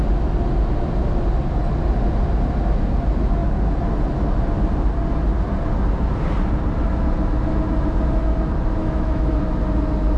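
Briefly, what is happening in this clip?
A 1986 Jeep Grand Wagoneer with an AMC 360 V8 drives at a steady cruise, heard from inside the cabin.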